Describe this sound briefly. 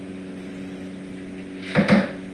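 Scattered knocks, bumps and rustling handling noises over a steady low hum.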